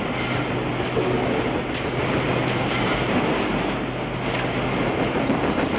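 A railway train running, a steady rumble with a low hum through the middle.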